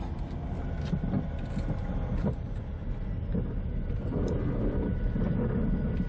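Steady low road and tyre rumble of a Jeep in motion, heard from inside its cabin.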